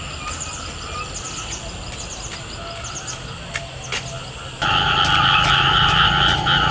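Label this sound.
frogs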